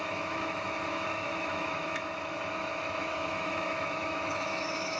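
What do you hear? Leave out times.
Metal lathe running with a steady gear whine as it turns down a black Delrin (acetal) rod dry, without coolant.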